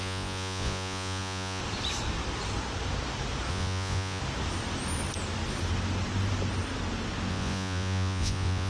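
Creek water running over shallow riffles in a steady rush, under a low rumble of road traffic that grows louder in the second half. A few light clicks sound now and then.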